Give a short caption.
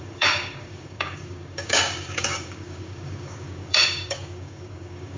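Metal serving spoon clinking and scraping against a stainless steel pot and a plate as sauce is spooned out.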